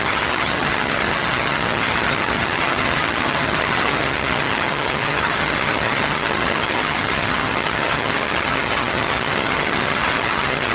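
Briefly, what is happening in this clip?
Steady, even rain, a continuous hiss with no breaks.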